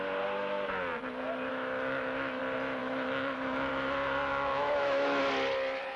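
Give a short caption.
Off-road race vehicle's engine running hard as it comes along the dirt track.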